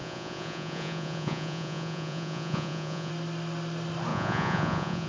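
Haas UMC 750 SS five-axis CNC mill cutting aluminum with an end mill under flood coolant: a steady machine hum under a hiss of coolant spray, with a couple of light ticks. The noise swells louder for about a second, four to five seconds in.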